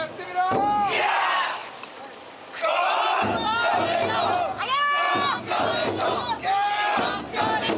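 A team of bearers of the Kokkodesho taiko float shouting calls together as they heave the float up. The calls come as a string of long, loud cries, with a short lull about two seconds in.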